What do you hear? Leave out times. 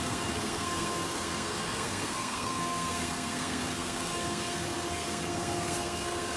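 D&S Quicksilver touchless car wash gantry running its high-pressure spray over a vehicle: a steady hiss of water spray over the hum of its pumps and motors.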